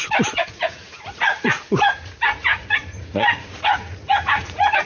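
Vietnamese native hunting dogs barking in quick runs of short, sharp barks with brief pauses, baying while they dig after rats in a burrow.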